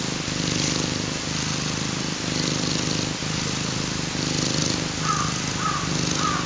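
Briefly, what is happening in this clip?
Ginger tabby cat purring steadily.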